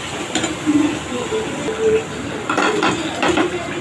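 Metal slotted frying spoon knocking and scraping against a metal kadhai as fried raw-banana fritters are lifted out of hot oil. The taps come scattered, with a quick cluster of several knocks a little past the middle.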